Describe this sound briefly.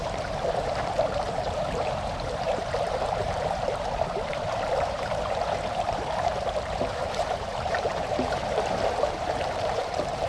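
Shallow floodwater rushing steadily and splashing as it flows around a wading man's legs and through a net trap.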